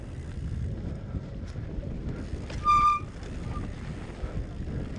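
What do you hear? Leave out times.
Wind buffeting a helmet-mounted camera's microphone, mixed with the tyre rumble and rattle of a mountain bike descending a dirt trail.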